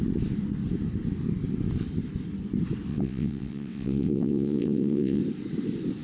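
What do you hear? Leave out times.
Wind buffeting the microphone in rough low rumbles, over a steady low hum.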